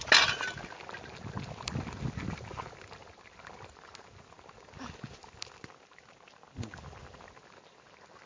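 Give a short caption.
Goat head gravy boiling in a large iron kadai over a wood fire, bubbling steadily.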